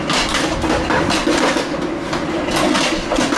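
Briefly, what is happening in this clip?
Suit of 22- and 18-gauge mild-steel plate armor clanking and rattling as the wearer swings and punches, its plates knocking metal on metal in quick irregular clusters of clinks. A suit like this is pretty loud when it moves.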